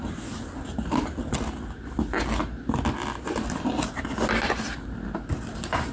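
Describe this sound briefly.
Cardboard packaging being handled: scraping and rustling as the box is opened and the inner box slid out, with several sharper taps and knocks.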